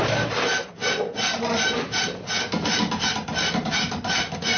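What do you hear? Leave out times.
Screwdriver and steel shaft parts clicking and scraping against a sewing machine arm as its main shaft is fitted and set screws are turned.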